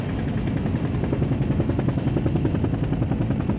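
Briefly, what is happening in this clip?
Helicopter in flight heard from inside its open-door cabin: the loud, rapid, steady thumping of the rotor blades.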